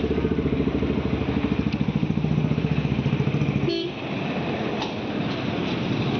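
A vehicle engine idling close by, a steady hum with a fast pulsing beat. About three and a half seconds in there is a sharp click, and the engine tone gives way to rougher noise.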